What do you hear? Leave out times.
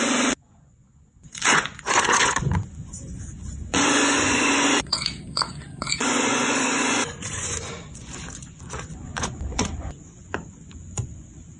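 A run of kitchen prep sounds with glass bowls.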